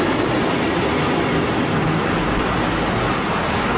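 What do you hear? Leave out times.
Steady city street and traffic noise.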